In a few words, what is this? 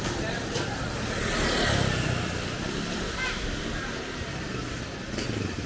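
motorcycle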